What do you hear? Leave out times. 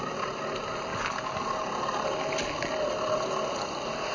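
Electric drivetrain of a 1/10-scale RC rock crawler, an Axial 35T brushed motor and its gearbox, whining steadily as the truck crawls over rock and dry leaves, with scattered clicks and crunches from the tyres on leaves and pebbles.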